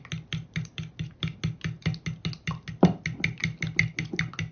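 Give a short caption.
Spoon stirring a runny egg-and-milk custard mixture in a ceramic bowl.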